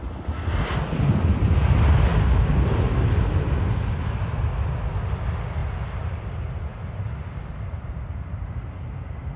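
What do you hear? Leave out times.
Jet airliner's engines at takeoff thrust during its takeoff roll.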